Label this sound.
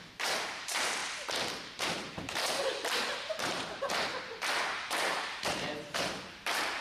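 clapping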